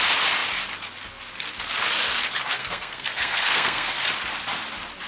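Excavator bucket tearing into a wood-frame house wall: loud crunching and splintering of wood and siding in three surges, over the steady low hum of the machine's engine.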